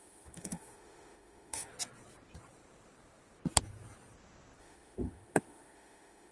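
Half a dozen scattered clicks and light knocks, irregularly spaced, the sharpest a little past the middle, over faint room tone picked up by a video-call microphone.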